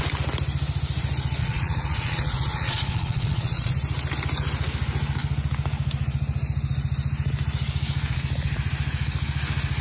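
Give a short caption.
Power sprayer spraying herbicide through a hand lance: a steady hiss of spray over the steady low hum of the small pump engine, with short crackles and rustles of vegetation now and then.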